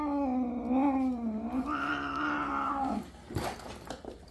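Sedated domestic cat yowling from inside a closed soft pet carrier: one long, wavering, drawn-out cry of an angry cat that stops about three seconds in. A sharp knock follows about half a second later.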